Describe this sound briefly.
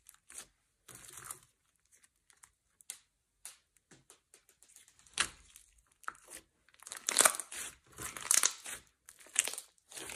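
Thick slime mixed with clay and makeup being stretched, pulled and poked by hand, giving many short sticky clicks and pops in irregular clusters.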